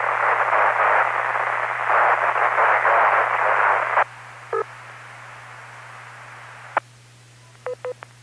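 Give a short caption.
Amateur radio FM receiver hiss.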